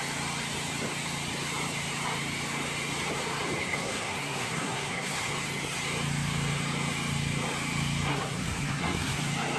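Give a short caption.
Pressure washer running: the steady hiss of the spray wand hitting a pickup truck's body over the machine's steady hum.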